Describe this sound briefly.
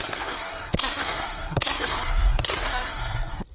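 HK SP5 9mm semi-automatic carbine (a civilian MP5) fired in slow single shots.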